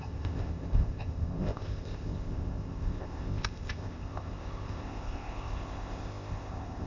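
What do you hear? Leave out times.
Steady wind rumble on the microphone and tyre noise while riding a bicycle, swelling in a couple of stretches.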